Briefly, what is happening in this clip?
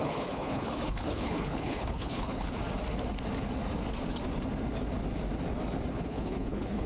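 Cabin noise of a Boeing 737-800 rolling out on the runway just after touchdown.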